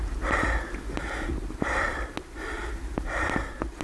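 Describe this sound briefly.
A cyclist breathing hard in steady, rhythmic puffs while pedalling, with sharp clicks and rattles from the bicycle running over rough, patched tarmac.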